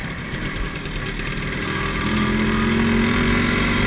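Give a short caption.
MZ ETS 250 Trophy Sport's single-cylinder two-stroke engine running steadily under way, heard from the rider's seat.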